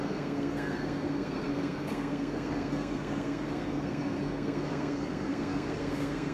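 Electric train humming steadily, a continuous drone with an even rumble beneath it.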